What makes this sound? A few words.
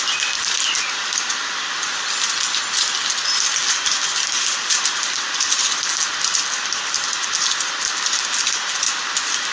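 aluminium foil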